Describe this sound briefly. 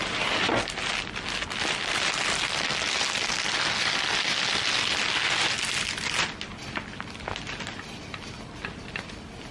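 Clear plastic packaging crinkling and rustling as a heating pad is pulled from its bag. A few sharp taps and clicks come first.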